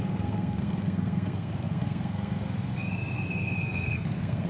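Motorcycle engine running at low speed in slow traffic, a steady low rumble. About three seconds in, a whistle sounds once, one steady high note held for about a second.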